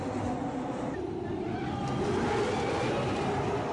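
Roller coaster train of mine-cart-style cars rolling on its track out of the station, a steady rolling rumble, with riders' and bystanders' voices mixed in.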